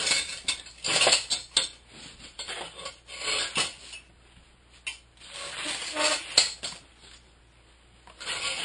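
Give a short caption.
Steel frame and clamp brackets of a 36-inch Alaskan chainsaw mill clinking and clattering as they are fitted and clamped onto a chainsaw bar: irregular metal knocks and rattles, in clusters with short pauses between.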